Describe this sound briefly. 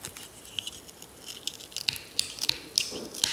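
Close-up handling of a sequined embroidered petal and its thread-wrapped wire stem: soft rubbing and scattered small clicks.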